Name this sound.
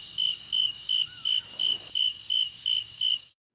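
electric motor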